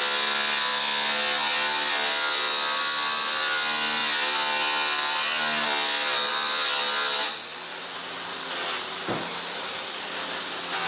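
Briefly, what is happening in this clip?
Electric rotary buffer spinning an airway buffing wheel loaded with cutting compound against an aluminum snowmobile tunnel: a steady high motor whine over a lower hum.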